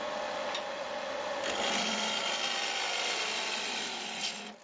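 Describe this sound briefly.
A turning tool cuts a spinning wooden blank on a wood lathe, giving a steady scraping hiss of shavings coming off. The cut breaks off briefly several times as the tool is lifted and moved along the rest.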